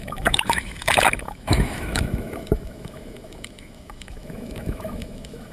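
Underwater sound picked up by a camera below the surface: several sharp clicks and knocks, with two short loud rushes of noise in the first half, the loudest a little over half a second in. After that comes a low, steady wash of water noise.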